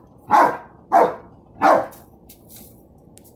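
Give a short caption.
Dog barking at a balloon.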